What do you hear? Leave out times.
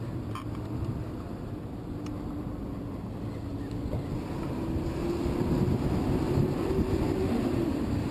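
Wind buffeting the microphone of a bicycle's handlebar camera, over the rumble of city traffic riding alongside.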